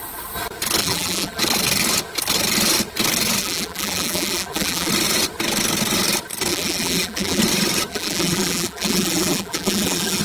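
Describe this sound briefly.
Turning tool cutting a spinning segmented wood blank on a mini wood lathe, rounding it down.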